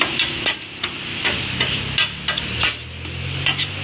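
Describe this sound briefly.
Parathas sizzling in oil on a large flat griddle, with sharp, irregular clicks of metal tongs striking the griddle as the breads are turned and flipped.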